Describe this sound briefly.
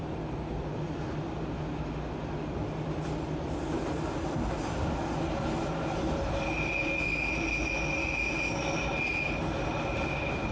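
NStCM metre-gauge electric train running, heard from inside the passenger car as a steady rumble.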